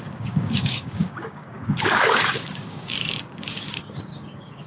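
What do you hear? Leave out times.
A bass being fought and reeled in on a Loongze Airlite B101 baitcasting reel: the reel's clicking and cranking.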